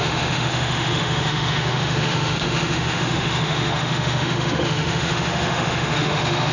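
Engine idling steadily with a rapid, even throb.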